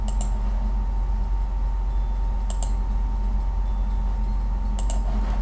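Computer mouse clicking three times, spaced about two seconds apart, each click a quick press-and-release double tick, over a steady low electrical hum.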